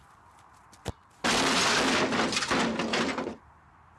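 A football kicked hard once, a sharp thud about a second in, followed by a loud, raspy shout of frustration lasting about two seconds.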